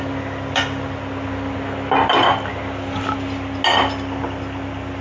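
A metal spoon knocking and scraping against a steel bowl as thick, grainy milk cake mixture is spooned into it. There are separate strikes at the start, about a second in, a longer scraping cluster a little after two seconds, and one more near four seconds, over a steady low hum.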